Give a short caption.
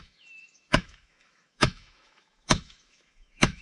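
Firewood being chopped by hand.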